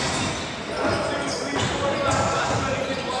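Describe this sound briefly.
Basketballs bouncing on a hardwood gym floor, mixed with the overlapping chatter and shouts of players and onlookers, echoing in a large gym.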